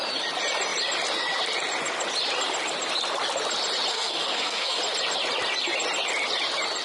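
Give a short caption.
Wetland nature ambience.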